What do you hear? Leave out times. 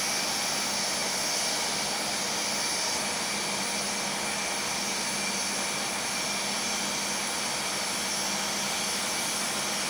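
Diesel engines of a pair of FS D.443 locomotives running at a steady speed, a loud continuous low hum with a hissing whine above it.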